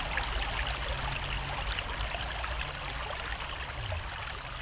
Saint-Aubin-lès-Elbeuf, France - Small river
A small river without name, near the city of Elbeuf.
19 September 2016, 11:45